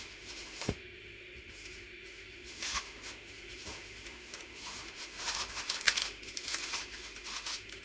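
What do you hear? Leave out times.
Dry güllaç sheets (brittle starch wafers) crackling and crinkling in irregular snaps and rustles as hands lay them in a glass baking dish.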